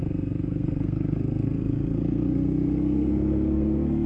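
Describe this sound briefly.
Dirt bike engine running under way, its pitch rising and falling with the throttle, with several brief dips in revs along the way.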